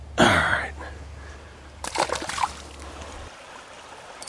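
Water splashing: one loud splash about half a second in, then a quick run of smaller splashes around two seconds in.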